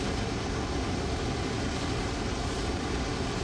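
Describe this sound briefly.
Blower-powered furnace burner firing a long open flame: a loud, steady rushing roar of blower air and combustion that does not let up.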